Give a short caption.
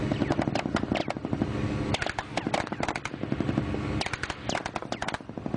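Boat engine running steadily.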